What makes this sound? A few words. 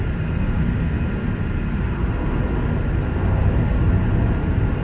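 background noise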